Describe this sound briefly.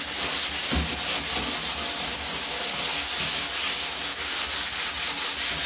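A sponge with powdered cleanser scrubbed hard and fast against the inside of a plastic garbage can.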